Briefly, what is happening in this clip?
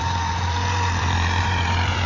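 New Holland TT55 tractor's diesel engine running steadily as it pulls a tillage implement through the soil.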